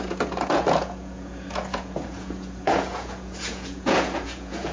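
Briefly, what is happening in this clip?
Carded action figures being handled: several short clicks and crinkles of the plastic blister and cardboard backing as one card is taken away and the next picked up, over a low steady hum.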